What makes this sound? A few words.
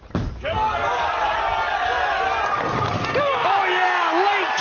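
bowling pins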